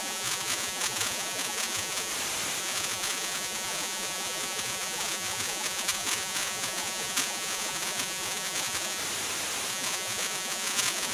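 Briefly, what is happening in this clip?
Steady, loud rush of airflow over a wing-mounted camera on a jet in flight: an even hiss, strongest in the high range, with no engine tone standing out.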